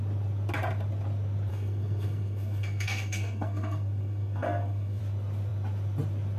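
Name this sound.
kitchen utensils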